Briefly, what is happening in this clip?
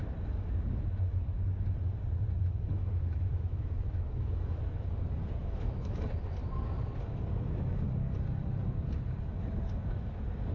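Steady low rumble of wind buffeting the microphone on a moving bicycle, mixed with tyre noise on the paved path.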